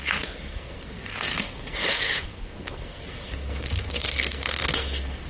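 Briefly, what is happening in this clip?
Close-miked ASMR sticker-journaling sounds: paper and sticker sheets being handled, rustling and scraping, with scattered sharp taps and clicks.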